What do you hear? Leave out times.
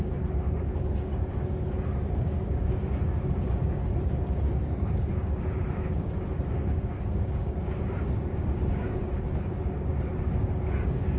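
Inside a city bus cruising at freeway speed: a steady drone of engine and road noise with a constant hum running through it.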